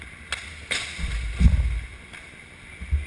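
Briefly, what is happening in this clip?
Inline hockey play heard from the goal.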